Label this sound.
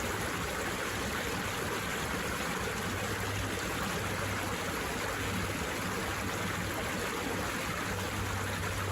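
creek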